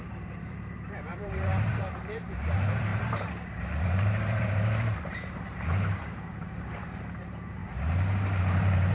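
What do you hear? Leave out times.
Lifted off-road 4x4's engine revving in repeated short bursts of throttle as it crawls over creek-bed boulders and struggles for grip, each burst rising and dropping back.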